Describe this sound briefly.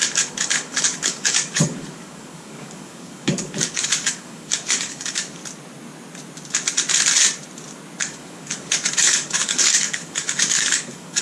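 Thunderclap v3 M magnetic 3x3 speedcube being turned very fast, a dense rapid clicking and clacking in long bursts, with a few soft thuds in the pauses between them.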